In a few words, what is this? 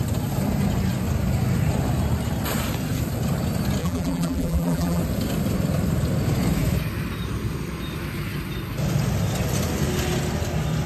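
traffic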